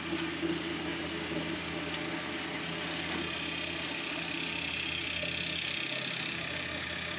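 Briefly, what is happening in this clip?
John Deere 1025R compact tractor's three-cylinder diesel engine running steadily under load while driving an offset flail mower through grass and blackberry vines.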